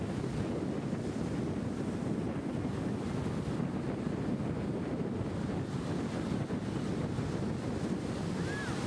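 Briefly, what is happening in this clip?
Ocean surf breaking and washing up the beach, steady and unbroken, with wind buffeting the microphone.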